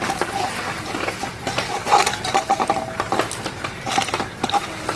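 A hand kneading shredded cabbage, grated carrot and capsicum with dry flour in a steel bowl: irregular rustling with light clicks and scrapes of fingers against the bowl.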